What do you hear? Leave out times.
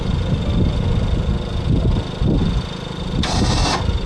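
Electric winch pulling a car out of soft dirt where its wheels had dug in, the winch motor running under load. A low rumble runs throughout.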